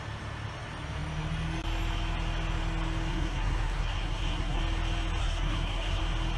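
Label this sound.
crane engine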